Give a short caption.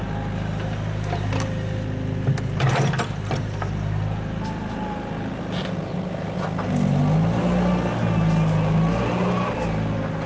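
Doosan DX55W wheeled mini excavator's diesel engine running steadily while digging.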